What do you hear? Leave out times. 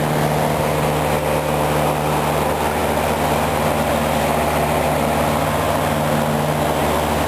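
1950s Lasko box fan running on a replacement GE 1/6 hp motor: a steady motor hum under the rush of air from the blades.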